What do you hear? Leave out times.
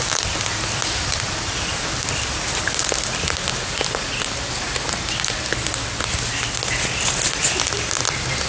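Fresh green leaves crackling and popping as they singe on glowing charcoal in a clay stove: irregular sharp snaps scattered throughout, a few louder than the rest.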